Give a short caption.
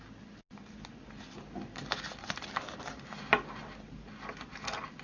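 Crinkling and crackling of a small plastic Kinder Surprise toy wrapper as fingers pick it open.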